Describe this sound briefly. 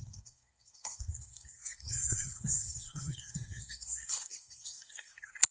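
Small birds chirping.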